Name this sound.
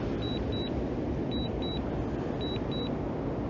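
drone controller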